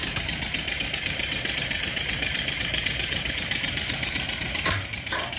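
Antique-reproduction steam engine (3-inch bore, 4-inch stroke) running steadily under steam from a coal-fired boiler, with a fast, even beat. A knock comes just after the start, and two more about four and a half seconds in.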